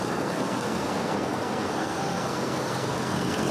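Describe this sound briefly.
Road traffic passing on a street: cars and motorcycles driving by.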